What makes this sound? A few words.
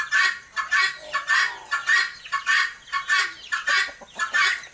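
bird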